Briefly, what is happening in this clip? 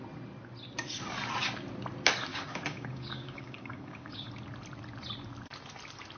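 Metal spoon stirring thick tomato stew in a metal cooking pot.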